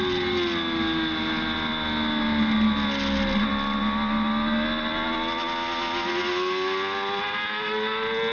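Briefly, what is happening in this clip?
Sport motorcycle engine heard from on board at speed.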